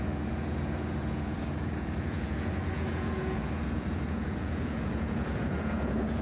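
Iseki Frontier mini combine harvester's engine running steadily, a constant low hum with no change in speed.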